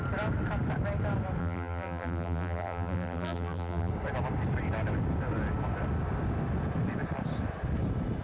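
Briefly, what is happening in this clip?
Jet airliner's engines rumbling loudly during the landing rollout, with a thin steady whine running over the low rumble.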